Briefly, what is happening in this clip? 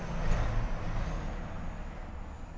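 Tractor-trailer truck passing close by.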